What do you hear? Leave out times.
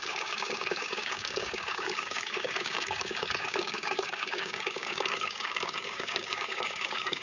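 A steady stream of water pouring into a metal bucket full of mushrooms, filling it with water.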